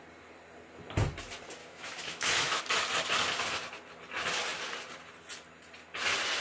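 Kitchen handling noises: a low thump about half a second in, then several bursts of rustling and clatter as chopped green onions are put onto a pan of stew on a portable gas stove.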